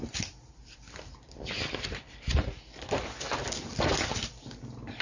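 Light handling sounds on a tabletop: paper sheets rustling and a few soft knocks, the clearest about two and a half seconds and four seconds in.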